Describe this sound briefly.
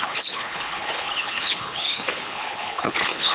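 Many small birds chirping in quick, short, high notes that rise and fall, calling over one another, with a few sharp clicks in between.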